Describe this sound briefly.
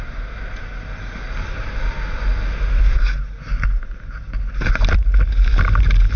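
Wind rumbling and buffeting on a helmet-mounted action camera's microphone as a skier rides the snow ramp and jumps, with skis sliding on snow.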